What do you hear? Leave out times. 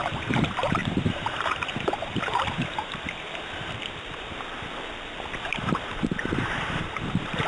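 Kayak paddle blades dipping into calm water at an irregular pace, with splashing and water dripping off the blades.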